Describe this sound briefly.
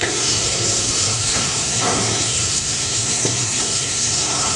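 Sliced onions and green chillies sizzling steadily in oil in a nonstick pan on a medium flame, stirred with a wooden spatula that scrapes and knocks against the pan now and then.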